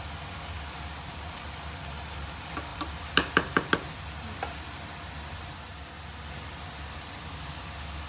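A wooden spoon knocks four times in quick succession against a metal cooking pot, with a few lighter taps just before and after. A steady low hum runs underneath.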